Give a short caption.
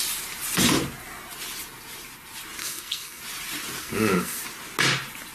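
A bundle of comic books being handled and unwrapped on a table: scattered rustling and light knocks.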